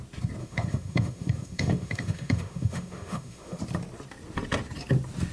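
A small hand wrench knocking and clicking against the coupling nut of a toilet's water supply line as the nut is worked loose, in irregular knocks several times a second.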